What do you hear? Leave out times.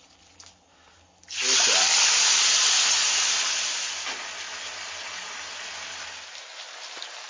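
Food sizzling loudly as it is tipped from a frying pan into a hot pan on a portable gas burner.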